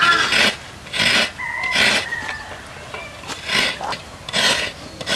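Rough scraping strokes about once a second, from hand-grinding and grating: a stone roller worked over a grinding slab, then a coconut half scraped on a grater. A crow caws near the start and again at the end.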